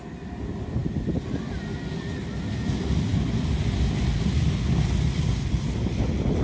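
Manchester Metrolink M5000 tram approaching and running past the platform, the rumble of its wheels on the rails growing steadily louder over the first few seconds and staying loud, with wind buffeting the microphone.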